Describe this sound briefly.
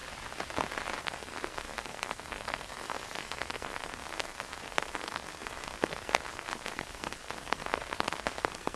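Steady rain falling on a maple forest, an even hiss dotted with the sharp ticks of single drops landing close by.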